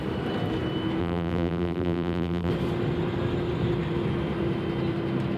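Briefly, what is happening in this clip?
Inside a Mercedes-Benz O345 Conecto city bus under way: the diesel engine and Voith automatic drivetrain run steadily with a deep drone and higher whining tones.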